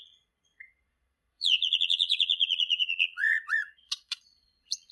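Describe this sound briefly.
White-rumped shama singing loudly and clearly.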